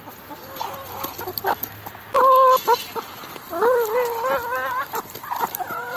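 Brown hens clucking and calling while they peck at bread. The calls begin about two and a half seconds in, the loudest first, then come as a run of wavering calls.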